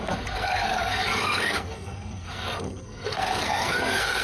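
RC crawler's electric motor and geared drivetrain whining as it claws up rocks. It comes in two spurts of throttle, the whine rising and falling in pitch, with a quieter pause between them.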